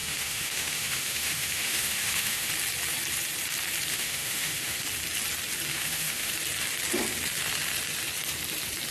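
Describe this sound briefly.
Beef and bell-pepper kebabs sizzling on a hot ridged grill pan: a steady frying hiss with fine crackles and pops.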